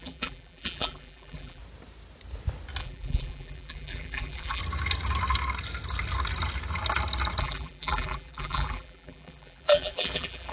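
Water poured from a bottle into a small cooking pot, a steady trickle that fills the pot for several seconds. A few light handling clicks come before it, and two sharp clicks come near the end, which are the loudest sounds.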